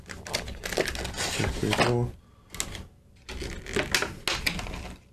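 Clear plastic blister packaging clicking and crackling as it is pried and flexed open by hand, in two spells of quick clicks with a short pause between. A brief vocal sound comes about one and a half seconds in.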